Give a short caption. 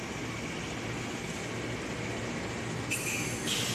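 Passenger coaches rolling slowly past behind a diesel locomotive, with a steady low rumble and clatter of wheels on the rails.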